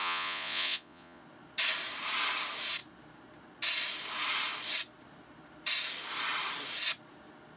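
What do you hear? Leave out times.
Airbrush spraying Fiebing's leather dye onto a shoe's leather sole.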